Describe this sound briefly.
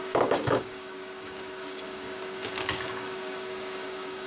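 Hammer blows on a steel exhaust baffle tube, likely straightening a freshly tack-welded perforated baffle. Two strikes.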